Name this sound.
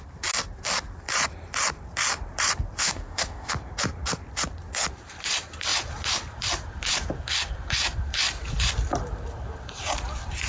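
knife scraping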